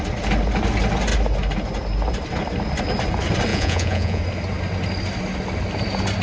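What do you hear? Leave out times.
Engine of a US military truck on the road, running steadily.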